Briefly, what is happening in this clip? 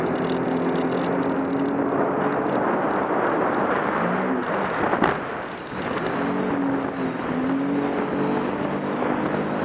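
Sea-Doo RXP-X personal watercraft's supercharged four-stroke engine running hard, its pitch repeatedly rising and falling as the craft crosses boat wakes, over a steady hiss of spray and wind.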